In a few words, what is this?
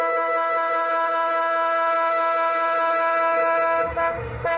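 train horn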